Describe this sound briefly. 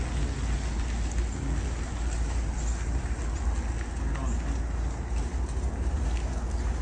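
Wheelchair and handcycle wheels and footsteps crunching on a crushed-stone trail, the crunching thinning out as they move away, over a steady low wind rumble on the microphone.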